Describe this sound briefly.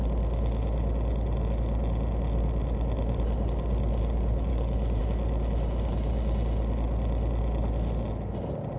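Semi truck's engine and road noise heard inside the cab at highway speed: a steady drone.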